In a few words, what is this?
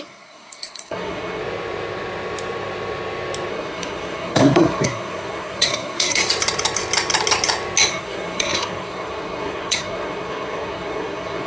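cutlery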